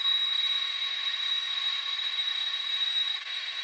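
McDonnell Douglas KC-10 Extender's General Electric CF6 turbofans running at taxi power: a steady high-pitched whine over a lower steady tone and a hiss, easing slightly near the end.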